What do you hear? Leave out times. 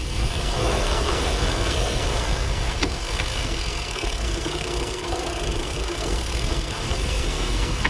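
Steady low rumble of wind buffeting the microphone as a gravel bike rides along a dirt trail, with the tyres rolling and rattling over the packed dirt.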